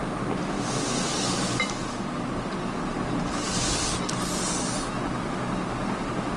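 A glass mixing bowl of waffle batter being handled: two spells of scraping and rubbing, with one sharp clink against the glass about two seconds in, over a steady low hum.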